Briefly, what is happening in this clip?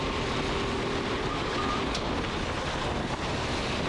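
Racing go-kart's motor heard onboard through a lap, its pitch rising and falling as the kart speeds up down the straights and slows for corners, with a steady rush of noise over it.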